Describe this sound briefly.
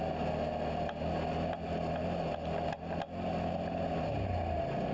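Can-Am Outlander 650 XMR ATV's V-twin engine running steadily under way, with a whine over the engine note.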